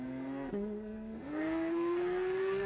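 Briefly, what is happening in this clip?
Porsche 992 GT3 RS's naturally aspirated 4.0-litre flat-six, heard from inside the cabin.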